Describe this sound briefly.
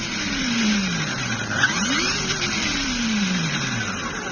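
RC car's electric motor driving its spur gear through the pinion, whining as it is throttled up and down over and over, the pitch rising and falling in arcs. The whine cuts out briefly a few times between runs.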